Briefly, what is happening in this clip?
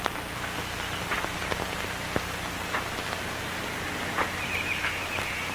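Steady hiss with a low hum underneath and a few faint scattered ticks, with no speech.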